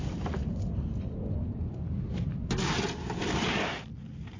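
Wheelbarrow loaded with fir branches being pushed over wet ground, with a steady low rolling rumble and a few light knocks. About three seconds in there is a loud scraping rush that lasts about a second and then stops abruptly.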